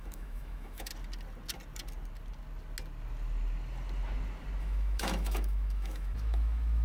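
Small clicks and snips of a hand wire stripper taking the insulation off thin wire ends, the loudest a double snap about five seconds in. Under them runs a low steady rumble that swells near the end.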